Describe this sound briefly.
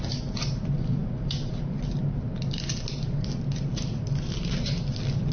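Aluminium foil crinkling and crackling in short irregular bursts as a foil-and-wire armature is handled and squeezed.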